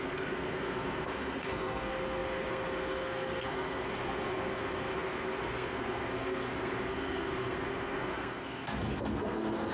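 Mori Seiki SL-25B CNC turning center running with a steady machine hum. About eight and a half seconds in, the 12-station turret indexes with a quick clatter of clicks and clunks.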